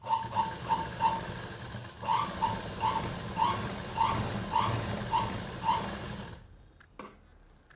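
Domestic sewing machine stitching a seam through folded cotton fabric, running steadily with a regular repeating note about three times a second. It pauses briefly about one and a half seconds in, runs again, and stops about six and a half seconds in, leaving only a few faint clicks.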